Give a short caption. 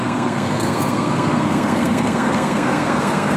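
A car engine idling steadily, a low even hum with no change in speed.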